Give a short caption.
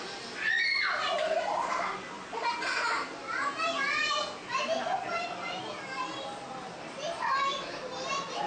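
Several children's voices at once, talking and calling out over one another, high-pitched and busy.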